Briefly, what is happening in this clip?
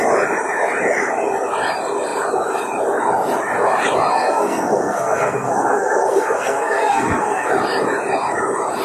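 Soft whispering and paper rustling from a group of listeners turning to the same page in their prayer texts.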